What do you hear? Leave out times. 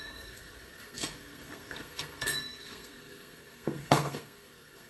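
Sharp metal clicks and clinks of pliers on an aluminium cylinder head and its valve guides while the valve stem seals are worked off by hand.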